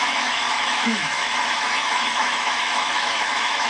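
Studio audience applauding: a steady wash of clapping that holds at an even level throughout.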